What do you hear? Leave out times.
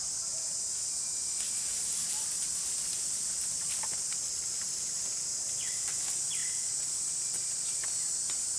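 Steady high-pitched chorus of insects, with scattered faint clicks and a few short chirps.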